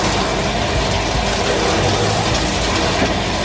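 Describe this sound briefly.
Shower spray running steadily, water pouring over a wet dog and splashing onto a tiled shower floor.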